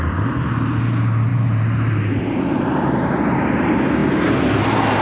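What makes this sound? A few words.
car engine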